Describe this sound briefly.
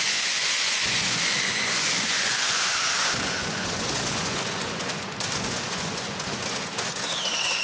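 Mascletà firecrackers crackling densely and without pause.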